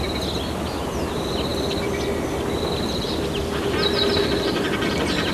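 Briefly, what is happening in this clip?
Birds calling in a morning chorus.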